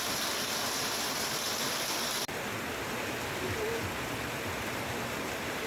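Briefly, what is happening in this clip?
Heavy rain falling on forest trees and leaves, a dense steady hiss.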